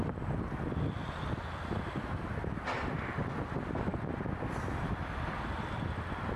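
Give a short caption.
Lattice-boom crane's engine running under load as it hoists a closed clamshell bucket, mixed with wind buffeting the microphone.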